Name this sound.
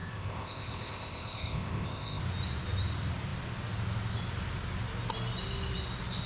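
parrot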